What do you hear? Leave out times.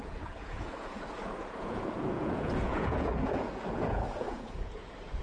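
Wind buffeting the microphone over sea washing around the rocks.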